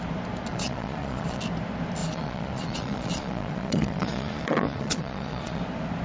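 Light clicks and taps over a steady low hum, with a sharp knock about four seconds in and a short rattle just after it.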